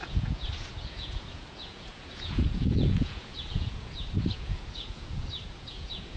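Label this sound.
bird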